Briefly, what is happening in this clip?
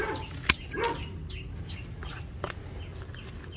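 Pruning shears snipping through custard apple branches again and again, with sharp clicks of the blades and the rustle of twigs and leaves. Behind it an animal calls a few times in quick runs of short notes.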